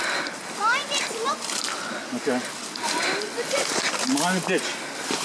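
Footsteps on a dirt trail and the rustle of people pushing through ferns and tall grass, with scattered short snaps and clicks. Voices talk briefly in between, and one word is called out near the end.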